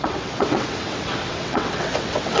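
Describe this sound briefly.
Irregular sharp clicks, taps and short scrapes of a screwdriver working the metal hose clamp on a car's plastic engine air intake duct.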